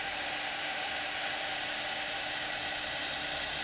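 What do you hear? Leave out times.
CNC router spindle running steadily with its engraving bit cutting a line design into glass: a constant whine with a hiss of the bit grinding the glass.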